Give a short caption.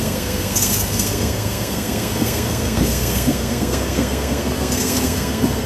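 Class S11 express train running, heard from an open carriage window: a steady low rumble of wheels on track with some clatter.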